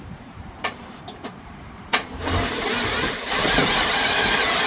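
Starter being tried on an LS-swapped engine: a few light clicks, then about two seconds in a sudden, louder, sustained mechanical whir with a wavering whine.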